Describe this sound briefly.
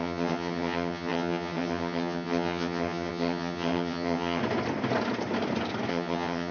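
Heavy rain falling on zinc roofing sheets: a dense, steady patter of drops on the metal.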